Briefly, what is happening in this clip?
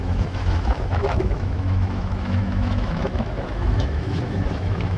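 Engine of a small passenger vehicle running steadily with road noise, heard from inside the moving vehicle, with a few light rattles and ticks.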